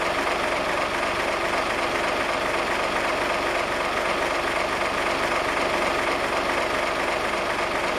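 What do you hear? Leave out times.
Yanmar inboard marine diesel engine idling steadily, heard close up in the boat's engine compartment.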